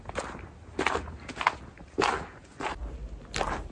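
Footsteps of a person walking on a snow-covered pavement, faint and even, about two steps a second.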